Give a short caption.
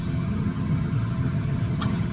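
Minced pork and vegetables frying in a stainless steel pan, with a steady low hum throughout.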